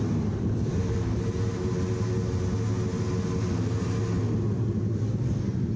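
Four-valve motorcycle with a loud open exhaust held at high revs for a loudest-pipe test, a steady, very loud drone.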